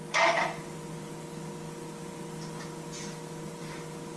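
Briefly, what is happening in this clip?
Kitchen clatter: about five short knocks and clinks as jars, lids and containers are handled and set down on a wooden countertop.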